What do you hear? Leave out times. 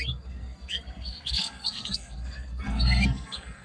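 Small birds chirping in many short, high, quick notes, with a few low rumbles in between.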